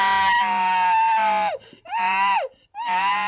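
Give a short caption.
A boy's voice making wordless, drawn-out dinosaur cries for a toy dinosaur.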